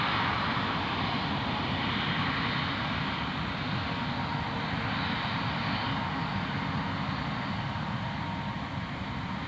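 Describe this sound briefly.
Jet engines of a Singapore Airlines Airbus A350-900 (Rolls-Royce Trent XWB turbofans) spooling up as the airliner starts its takeoff roll.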